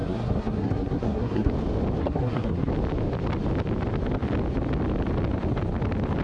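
Wind rushing over the microphone of a motorcycle riding at road speed: a steady, dense low rumble with the bike's running mixed in.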